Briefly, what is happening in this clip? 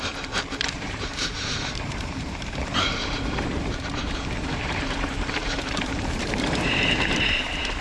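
Wind buffeting the microphone as an electric mountain bike rolls over a dirt singletrack, with a steady low hum from its drive motor under pedal assist. Tyre rumble on the dirt and short knocks and rattles from the bike over bumps.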